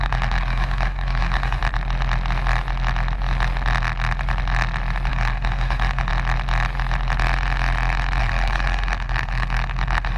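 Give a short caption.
Racing kart's engine idling steadily while the kart sits stationary, a low, even drone with a constant higher buzz over it.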